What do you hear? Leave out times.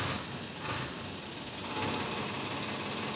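Farmtrac 45 Powermaxx tractor's three-cylinder diesel engine running steadily at idle just after starting.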